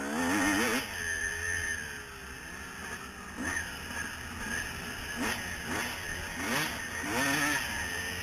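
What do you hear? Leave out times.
2000 Yamaha YZ250 two-stroke dirt bike engine revving up and down over and over as the rider works the throttle and gears, over a constant rush of wind on the microphone.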